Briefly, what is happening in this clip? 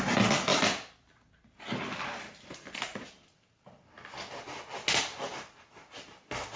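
A blade slicing along the packing tape on top of a large cardboard box, scratchy rasping and crackling in three bursts with short pauses between.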